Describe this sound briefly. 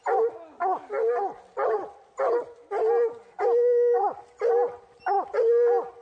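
Coonhound baying at a tree.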